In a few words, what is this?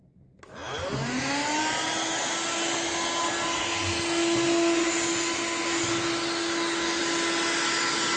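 vacuum cleaner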